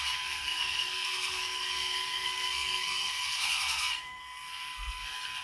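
Axial SCX24 mini crawler's small electric motor and gear train whining as it strains up a steep ramp. The whine drops away abruptly about four seconds in, leaving a fainter steady tone.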